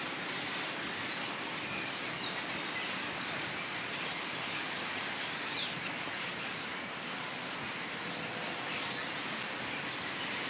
Auxerre, France - Turbulent birds before a storm [Auxerre]
Ville.Dans les arbres du parking, une masse d'oiseaux s'agitent, il fait lourd.
City.In the tree of the parking.A lot of birds become noisy.A storm is coming.
20 July